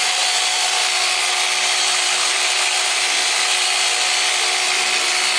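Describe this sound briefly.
Electric machine polisher running steadily at one speed, a constant motor hum under the hiss of its foam pad working the car's paint.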